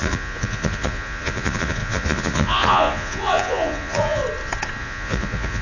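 Computer keyboard being typed on: a quick, irregular run of key clicks throughout.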